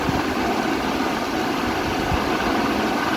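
A steady mechanical hum and hiss, even and unbroken.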